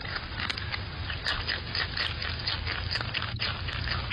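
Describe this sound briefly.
A marmot biting and chewing food held in its paws right at the microphone.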